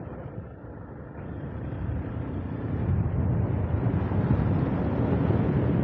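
Yamaha motorcycle running at road speed, heard from the rider's seat, with engine and rushing wind and road noise that grow louder from about one and a half seconds in.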